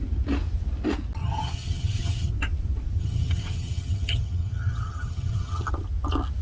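A few light knocks and clicks of a glass coffee cup and other tabletop items being handled, scattered over a low steady hum.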